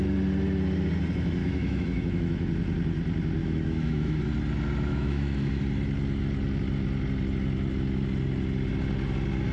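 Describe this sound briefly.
BMW motorcycle engine heard onboard while riding.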